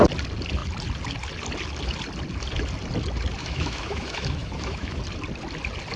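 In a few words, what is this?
wind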